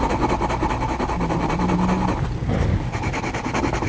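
Grey coloured pencil shading on drawing-pad paper: a steady scratchy rubbing made of many quick, short strokes.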